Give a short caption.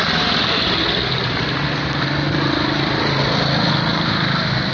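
Road traffic.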